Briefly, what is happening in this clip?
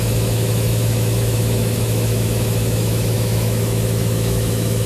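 The Cessna 206H Stationair's six-cylinder Lycoming IO-540 engine and propeller running steadily at a constant power setting in flight, heard inside the cabin as a loud, even hum with a rushing hiss of air over it.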